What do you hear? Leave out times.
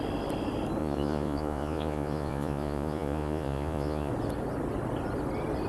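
Steady low rumble of outdoor background noise, with a few faint, short bird chirps scattered through it.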